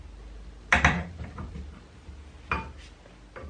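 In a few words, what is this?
hand tools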